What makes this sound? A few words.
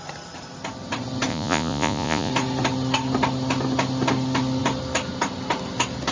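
tapping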